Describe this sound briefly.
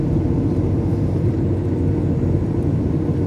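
Steady low rumble of a jet airliner's engines and rushing air heard inside the cabin during descent, with a faint steady hum above it.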